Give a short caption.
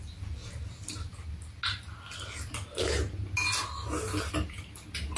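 Metal spoons and chopsticks clicking against bowls as two people eat soup and rice, with brief slurps and mouth noises, over a low steady hum.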